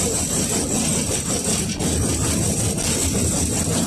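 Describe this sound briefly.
A KTM-5 (71-605A) tram in motion, heard from inside the passenger car: steady low running noise of the car travelling along the track, with a steady high hiss.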